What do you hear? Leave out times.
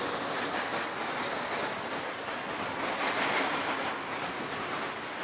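Steady mechanical din of a container-terminal gantry crane's machinery running as it carries a slung motor yacht, with a few faint thin squealing tones in the noise.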